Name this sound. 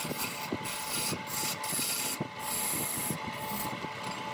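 wood lathe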